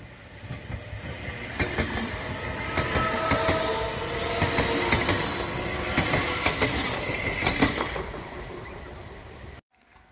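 Electric commuter train passing close by: the rolling noise builds up, with rapid clicks of wheels over rail joints and a whine in the middle of the pass. The sound cuts off suddenly near the end.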